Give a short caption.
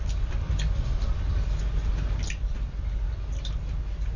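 Close-miked eating of soft, ripe persimmon: scattered short wet clicks and squishes of chewing and smacking, over a steady low hum.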